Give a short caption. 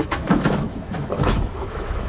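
Wind buffeting the microphone over a boat rocking at sea.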